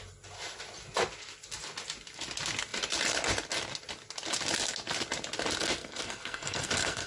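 Thin clear plastic bag crinkling and rustling in irregular crackles as it is handled and pulled off a plastic model-kit sprue, getting busier and louder about two and a half seconds in.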